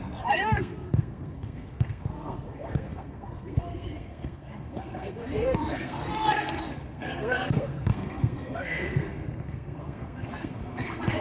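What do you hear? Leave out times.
A football being kicked on artificial turf: a handful of sharp thuds spread through the passage of play, with players shouting to each other in between.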